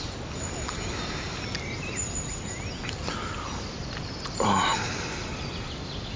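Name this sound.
ambience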